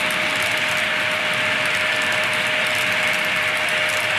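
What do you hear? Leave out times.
HO-scale model freight cars rolling along the track: a steady mechanical rattle of small wheels on rail.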